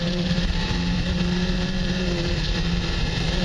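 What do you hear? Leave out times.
Honda CBR600 sport bike's inline-four engine running under way, heard from on board with wind rushing past.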